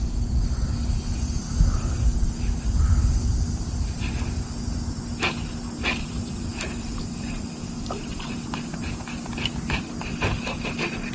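Low rumble of wind on the microphone with a faint steady hum. From about halfway through come scattered small clicks and ticks from a baitcasting reel being handled and cranked.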